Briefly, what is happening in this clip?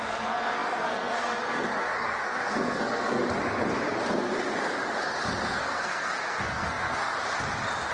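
Indoor basketball game in an echoing gym: a ball bouncing on the hardwood floor and players calling out.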